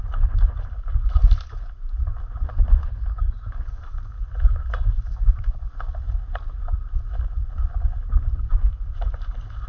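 Mountain bike riding a dirt singletrack: heavy wind rumble on the camera microphone, with frequent clicks and clatters as the bike rattles over bumps.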